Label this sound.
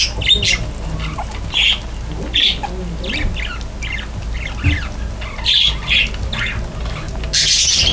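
budgerigar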